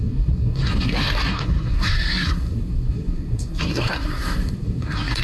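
Water splashing and sloshing in several short bursts over a steady low hum.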